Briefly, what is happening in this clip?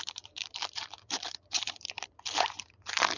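Foil wrapper of a Panini Prizm basketball card pack crinkling and tearing as it is ripped open by hand.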